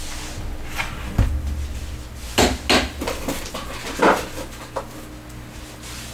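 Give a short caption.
Trading cards and card boxes being handled on a tabletop.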